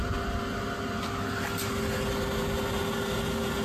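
Creality Falcon A1 laser engraver running a material test: a steady mechanical hum with a few faint steady tones from its fan and moving laser head. A low bump just after the start.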